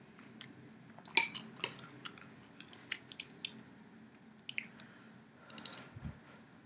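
Close-up eating sounds of chicken soup: scattered wet clicks and smacks from chewing, the loudest a sharp click about one and a half seconds in. A short slurp from the spoon comes near the end.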